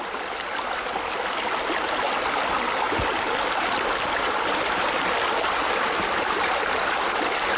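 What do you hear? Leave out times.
Running water, a steady rushing flow with no pitch or beat. It fades in, swells, sinks and rises a little again.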